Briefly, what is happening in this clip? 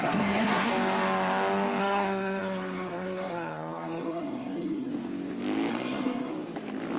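Racing engines revving hard on a dirt track, their pitch climbing and falling over and over as the cars and speedway motorcycles power and slide through the corners.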